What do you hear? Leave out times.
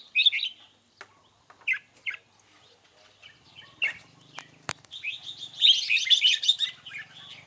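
Red-whiskered bulbuls singing: short warbled phrases repeated with pauses between them, mixed with sharp high chirps.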